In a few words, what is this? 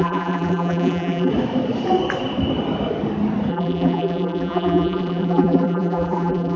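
metro train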